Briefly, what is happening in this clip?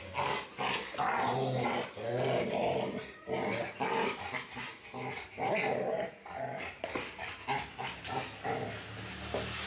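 Rottweilers growling as they tussle over a motorcycle tyre.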